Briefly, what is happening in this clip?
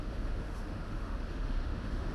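Busy street ambience: a steady low rumble of road traffic.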